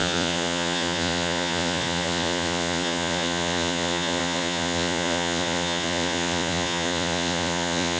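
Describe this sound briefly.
Steady whir and hiss of a fan blowing air, cooling a MacBook logic board after soldering work.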